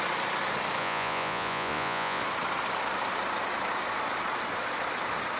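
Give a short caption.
Caterpillar 428E backhoe loader's diesel engine idling steadily.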